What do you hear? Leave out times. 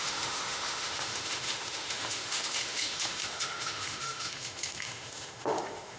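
Instant noodles cooking in a frying pan: metal tongs clicking and knocking against the pan over bubbling water.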